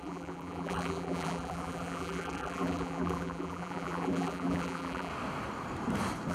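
Hong Kong double-decker electric tram running along street rails: a steady rumble and rattle, with two pairs of sharp knocks from the wheels on the track, about half a second in and again near the end.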